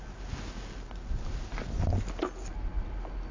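Footsteps and handling clatter as an electric skateboard is carried along, with two sharp knocks a little past one and a half seconds in.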